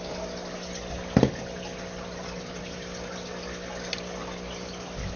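A steady low hum of several fixed tones under an even water-like trickle, with one short sharp knock about one and a half seconds in.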